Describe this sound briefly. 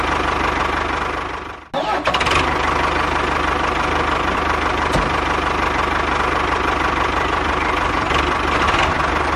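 A motor running steadily with a low drone and a constant whine, like a small tractor engine at work.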